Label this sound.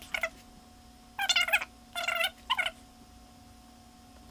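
voice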